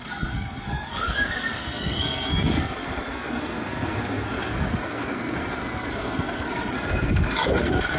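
ARRMA Big Rock 6S electric RC monster truck driving on asphalt: its brushless motor whines, rising in pitch as it speeds up about a second in, over steady tyre noise. Near the end the truck comes close and is at its loudest.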